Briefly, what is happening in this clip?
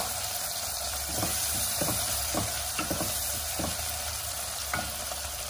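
Onion and tomato masala frying in oil in a nonstick pot, sizzling steadily, with a wooden spatula scraping and tapping against the pan as it is stirred.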